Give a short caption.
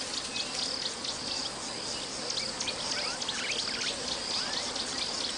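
Insects buzzing in the bush: a steady high drone that pulses on and off, with small ticks and a few short chirps over it.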